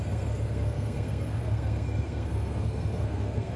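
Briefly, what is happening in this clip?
2011 NABI 40-SFW transit bus's Cummins ISL9 diesel engine running, heard from inside the bus: a steady low rumble with a faint high whine.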